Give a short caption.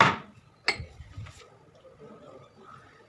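Bottles, a drinking glass and bowls being picked up and set down on a hard tabletop: about six sharp knocks and clinks spread out.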